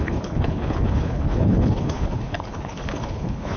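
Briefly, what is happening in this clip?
Downhill mountain bike descending a forest dirt trail, heard from a camera mounted on the rider or bike.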